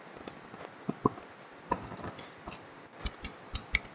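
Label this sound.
spatula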